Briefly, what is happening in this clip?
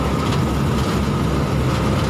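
Engine and road noise from inside the cab of a vehicle driving along a highway, a steady loud drone with air rushing in through an open window.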